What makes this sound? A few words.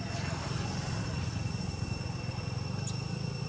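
engine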